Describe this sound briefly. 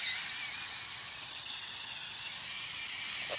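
Toy RC rock-crawler truck's small electric motor and gears whirring as it drives across grass.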